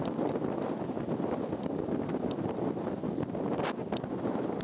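Strong typhoon wind buffeting the microphone: a dense, steady rumbling noise with a few short crackles scattered through it.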